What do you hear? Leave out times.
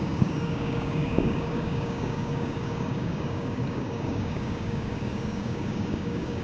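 Jet engines of a StarFlyer Airbus A320 climbing away after takeoff: a steady low rumble with a faint whine.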